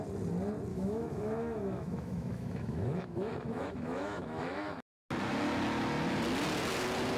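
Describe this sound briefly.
Drag-racing car engines revving hard and launching, loud and continuous, with the engine pitch climbing and falling as the cars accelerate.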